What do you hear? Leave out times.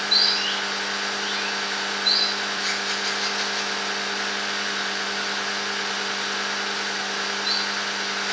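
Racket-tailed treepie (tangkar cetrong) calling.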